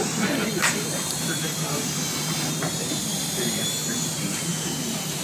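High, slightly wavering whine of the small electric motor of a remote-control flying toy, with a single sharp click about half a second in.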